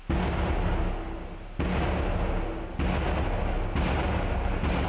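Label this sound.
drum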